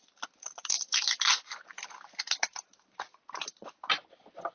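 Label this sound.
plastic wrap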